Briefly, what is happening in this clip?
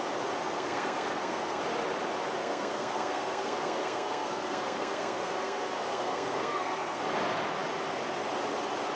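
Radial-axial ring rolling mill rolling a red-hot steel ring: steady, loud mechanical noise with faint steady hum tones underneath.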